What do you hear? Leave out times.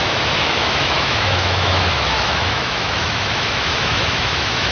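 Heavy surf.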